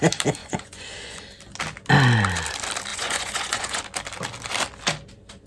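Packaging of a COVID-19 antigen test kit being handled and opened: a run of light clicks and crinkling of plastic and paper, with a brief falling hum about one and a half seconds in.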